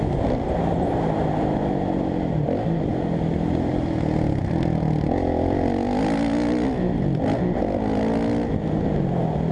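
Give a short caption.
Motocross bike engine revving hard and easing off over and over, its pitch climbing and dropping as the rider works the throttle and gears around a dirt track. It sounds muffled through the GoPro, with little above the low and middle range.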